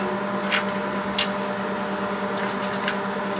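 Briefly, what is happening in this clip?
Steady low hum and hiss of room tone.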